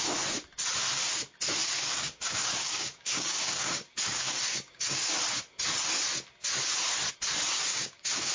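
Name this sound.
spray gun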